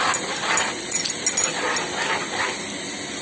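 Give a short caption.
A spatula stirring thick rice kheer in a metal pan.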